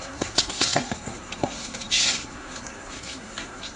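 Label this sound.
footsteps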